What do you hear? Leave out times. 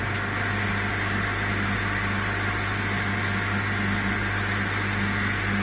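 Double-head keg washer running.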